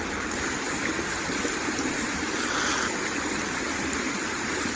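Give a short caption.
Steady outdoor forest ambience.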